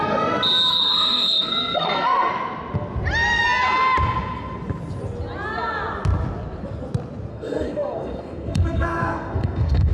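Jokgu match play: a short high whistle about half a second in, players shouting to each other, then the ball being kicked and headed back and forth with sharp thuds that echo in the hall.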